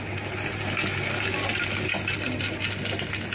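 Hot oil sizzling and crackling in a karahi as fried boiled eggs are lifted out of it. Near the end there is one loud knock, like a utensil striking the pan.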